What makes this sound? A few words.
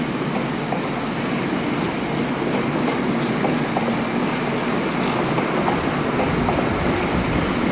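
train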